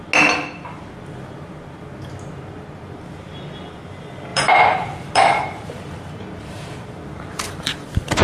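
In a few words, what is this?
water pouring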